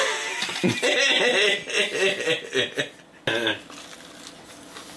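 A man's wordless vocal sounds for about three seconds, stopping shortly before four seconds in.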